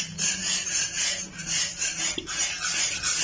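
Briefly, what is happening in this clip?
Metal wire whisk scraping and rasping against a nonstick frying pan as it stirs a thick cheese sauce to melt a cheese slice into it, in quick repeated strokes broken by short pauses.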